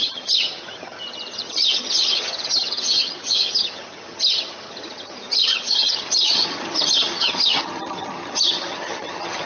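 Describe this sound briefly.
House sparrows chirping.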